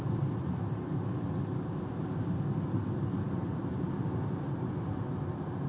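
Haval Jolion being driven at speed, heard from inside the cabin: a steady low rumble of tyre and road noise with the engine underneath.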